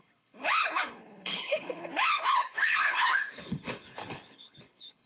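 Dog barking and yipping in a rapid string of sharp, high calls at a person teasing it, fading out near the end.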